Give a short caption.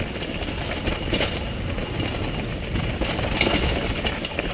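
Mountain bike rolling down a dirt and gravel trail, heard from a camera on the bike or rider: a steady rumble of tyres over the ground with scattered rattling knocks from the bike over bumps.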